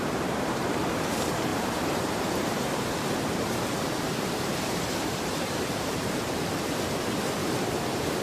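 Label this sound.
wind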